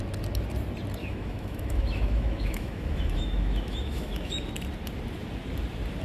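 Stray cats crunching dry kibble off a pavement: many small, irregular clicks over a steady low outdoor rumble, with a few faint high chirps around the middle.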